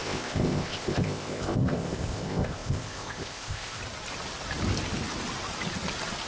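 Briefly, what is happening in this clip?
Steady heavy rain falling, with irregular low rumbles underneath.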